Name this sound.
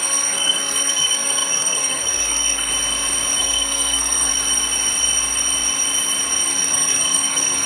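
tone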